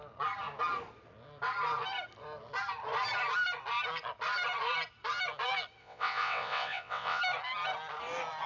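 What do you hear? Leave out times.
A flock of white domestic geese honking loudly, call after call, with many calls overlapping.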